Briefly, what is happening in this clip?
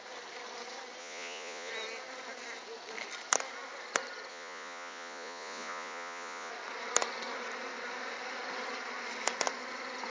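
Honeybee colony humming steadily in an open hive, with several sharp taps of a metal hive tool on the wooden frames and box.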